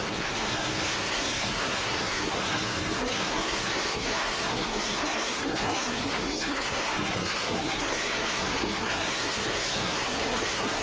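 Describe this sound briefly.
Fireworks going off indoors in a loud, dense, unbroken crackle.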